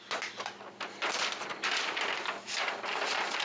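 A large paper model-kit instruction sheet being turned over and smoothed flat, rustling and crackling in a run of separate handling strokes.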